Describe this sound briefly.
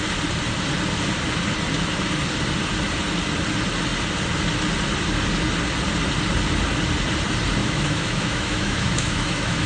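Tocino (sweet cured pork) simmering in its marinade and water in an aluminium wok over a gas burner: a steady bubbling sizzle as the liquid cooks down, with a few small pops.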